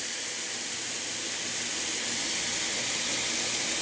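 Sliced white mushrooms sizzling in butter and oil in a hot pan: a steady hiss that grows slightly louder.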